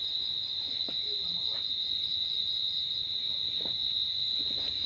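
A steady high-pitched tone continues in the background, with a few faint soft ticks. In the first moment a held hummed note trails off.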